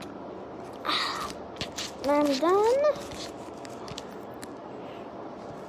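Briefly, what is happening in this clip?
Soft, scattered clicks and mouth sounds from a child sucking jelly out of a plastic jelly pouch, over a steady room hum.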